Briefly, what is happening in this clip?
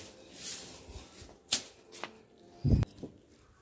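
Ash being scraped and shovelled with a flat metal scoop and tipped into a metal basin.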